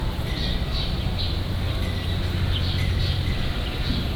馬祖村, Nangan Township - At bus stop
At bus stop, Small village
福建省, Mainland - Taiwan Border, 15 October